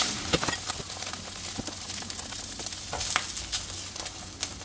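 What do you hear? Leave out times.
Egg-battered pollock fillets sizzling in a hot stainless-steel frying pan, with scattered clicks of a spatula against the pan.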